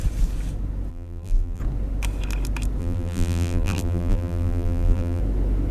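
Road noise inside a moving vehicle's cabin: a steady low rumble of engine and tyres, with a few light clicks.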